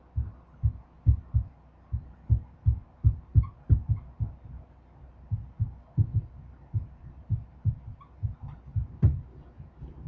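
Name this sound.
marker on whiteboard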